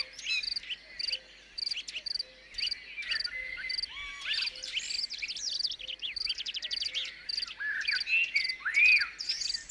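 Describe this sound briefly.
Outdoor nature ambience.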